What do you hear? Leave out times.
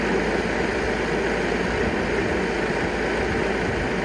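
Versatile 150 tractor's diesel engine running steadily close by while its front loader carries a round hay bale.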